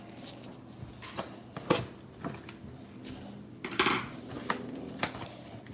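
Gloved hands handling a cardboard trading-card hobby box: scattered light taps, scrapes and rustles of cardboard, the sharpest knocks about one and a half and three and a half seconds in.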